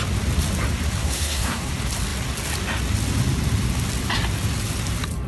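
Garden hose spraying a jet of water, a steady hiss and spatter, with a few short sharp sounds as a dog snaps at the stream.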